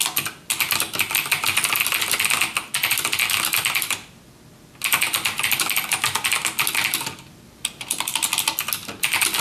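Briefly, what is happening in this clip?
Fast typing on a computer keyboard, with keys clattering in long runs broken by short pauses.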